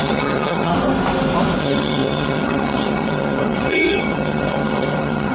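Steady engine and road drone heard from inside a city bus, with a faint constant hum. A short horn toot, the loudest sound, comes about three and a half seconds in.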